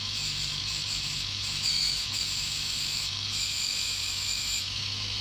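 Small electric reciprocating four-cylinder V engine running at about 3000 RPM: a steady low hum under an even, high whirring hiss.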